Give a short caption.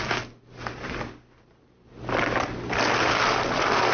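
Newspaper being crinkled and crumpled by hand, played back from an old cassette tape. It comes in two long spells, with a brief rustle in the short pause between them.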